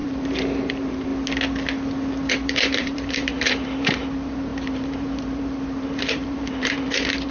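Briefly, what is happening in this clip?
GuoGuan YueXiao 3x3 speed cube being turned fast by hand during a solve: rapid runs of plastic layer-turn clicks, coming in four bursts with short pauses between them.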